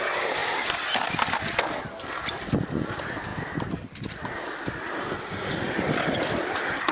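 Skateboard wheels rolling over a concrete skatepark surface, broken by several sharp clacks of the board's deck and trucks hitting the ground.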